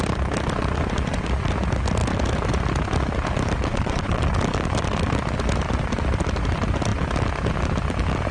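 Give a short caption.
Helicopter in flight: steady rotor and engine noise mixed with wind rush.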